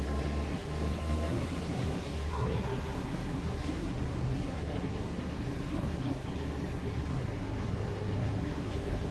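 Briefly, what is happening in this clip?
Passenger train coaches rolling slowly past on the station tracks as the train arrives, a steady low rumble of wheels on rail.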